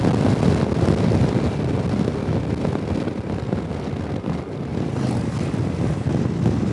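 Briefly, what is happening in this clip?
Wind rushing over the microphone of a moving scooter, mixed with its road and engine noise.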